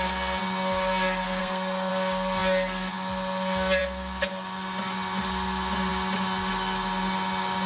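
Xhorse XC-002 Pro manual key cutter's high-speed milling motor running steadily as its cutter mills a single-sided key blank, a steady hum with light scraping of the cutter on the metal and a few short clicks.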